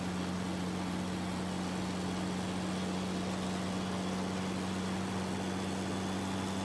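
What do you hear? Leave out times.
Large truck's diesel engine running steadily while driving.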